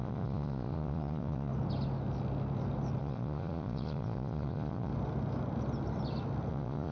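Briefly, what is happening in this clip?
Harbour ambience: a steady low mechanical hum.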